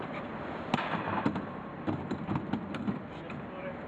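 A large plastic tub cart being handled and shifted, giving a run of hollow knocks and clatters. The two sharpest come about one and one and a half seconds in, over a steady background hum.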